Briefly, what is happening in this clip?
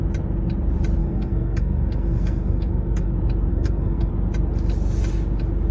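A car driving along, with steady low engine and road rumble and a faint hum that fades in and out. Scattered small ticks run through it.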